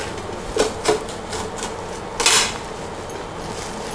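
Green drumstick pods being split and handled on a stainless steel plate: a few light knocks, then one sharp click about two and a half seconds in.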